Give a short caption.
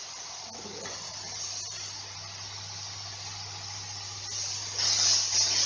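Motor-driven HTP high-pressure pump of a milking machine running with a steady low hum, while its water jet hisses as it sprays onto the shed floor.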